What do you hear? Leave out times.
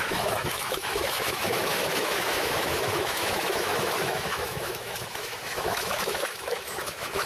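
Several dogs barking, whining and panting over splashing water while they swim and play.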